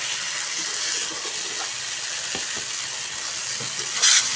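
Diced brinjal frying in oil in a steel kadai, a steady sizzle after a mustard-and-chilli paste has been added. About four seconds in there is one brief, loud scrape as the spatula goes into the pan.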